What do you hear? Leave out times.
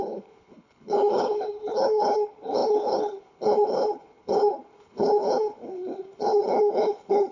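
Male mantled howler monkey roaring.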